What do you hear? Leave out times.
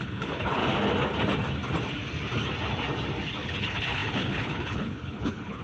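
Electric-hauled passenger train running past close by, its wheels rumbling and clattering over the rails.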